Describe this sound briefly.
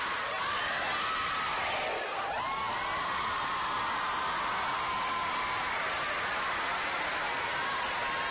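A kapa haka group of school children chanting and singing in unison, very loud, with held notes and a few brief breaks between phrases.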